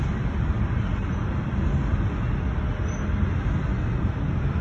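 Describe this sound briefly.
CSX freight train rolling past a grade crossing, a steady low rumble heard from inside a stopped car's cabin.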